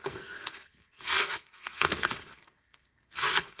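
Curved folding-knife blade slicing through paper in about four short, halting strokes with pauses between. The blade snags where its curved edge changes angle at the hump.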